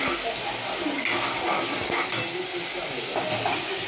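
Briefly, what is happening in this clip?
A metal spoon stirring and scraping curry in a pan, with sharp clinks of steel utensils and plates several times over a light sizzle.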